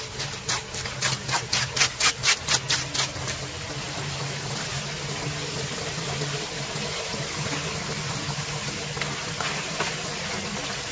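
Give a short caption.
Gloved hands scraping and scooping wet leaves and debris off a metal street-drain grate in shallow floodwater.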